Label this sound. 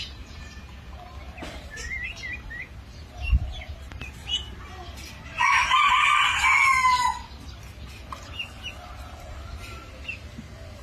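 rooster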